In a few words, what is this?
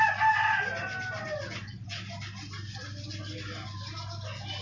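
rooster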